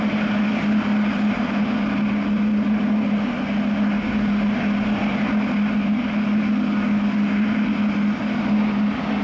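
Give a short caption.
Jet airliner engines running steadily: a constant low hum over a broad rushing noise, with no rise or fall in level.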